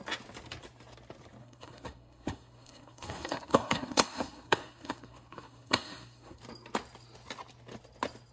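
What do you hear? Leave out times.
Hard plastic parts of a Big Mouth Billy Bass singing fish being handled and pried apart: irregular clicks, taps and knocks as the motor and gearbox unit is worked off the plastic plaque.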